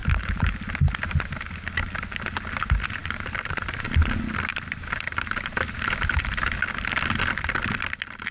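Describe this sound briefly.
Trail bike riding over a rough, muddy dirt track.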